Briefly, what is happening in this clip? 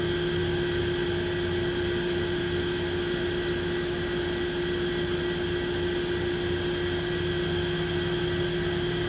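Workshop machine running steadily: a loud whirr with a high whine over a low hum.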